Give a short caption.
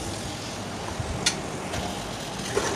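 Metal slotted spoon stirring beef pieces and masala in a metal cooking pot, with a few faint clicks and scrapes against the pot over a steady low hum.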